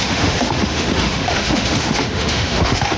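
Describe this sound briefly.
Heavy hail falling: a dense, irregular rattle of hailstones striking the ground and trees over a steady hiss.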